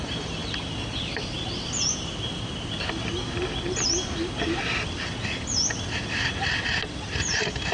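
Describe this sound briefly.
Early-morning countryside birdsong.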